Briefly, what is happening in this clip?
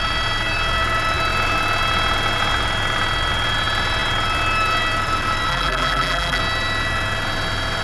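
Tour helicopter's turbine and rotor heard from inside the cabin in the climb after takeoff: a steady loud drone with several fixed whining tones over a low rotor rumble.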